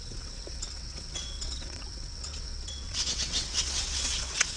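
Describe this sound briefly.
A wooden cattle bell (mõ) hung on a water buffalo's neck clacking in irregular clusters as the herd moves, over a steady high chirring of crickets.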